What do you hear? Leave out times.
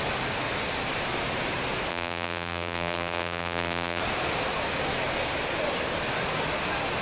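Steady, even rushing noise with no distinct shuttlecock hits or voices standing out.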